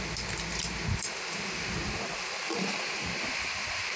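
Small sharp clicks and taps of AA batteries knocking against each other and against a plastic remote-control casing as they are handled, several in the first second or so, then only faint handling. A low background hum stops about a second in.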